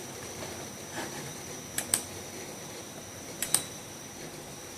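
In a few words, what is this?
computer mouse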